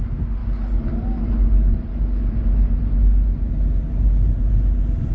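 Motor boat under way: its engine drones steadily as a deep rumble with a few steady hum tones, over a constant rushing hiss.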